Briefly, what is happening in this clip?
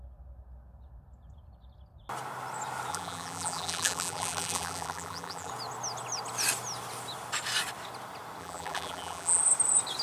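Small birds chirping and calling in the open, with a few sharp clicks scattered through.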